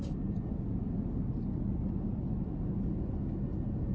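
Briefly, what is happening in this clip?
Airliner cabin noise in flight: a loud, steady low rumble of the engines and rushing air.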